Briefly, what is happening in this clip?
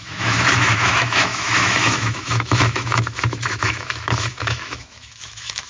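Gloved hands scooping up and rubbing together flat paradichlorobenzene mothball tablets in a round box: the tablets scrape and click against each other and the box in several bursts, with a softer, steadier stretch later on.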